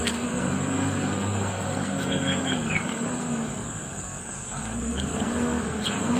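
Diesel engines of a wheel loader pushing a loaded dump truck stuck in mud, revving up and falling back several times under load. A steady high-pitched insect buzz runs underneath.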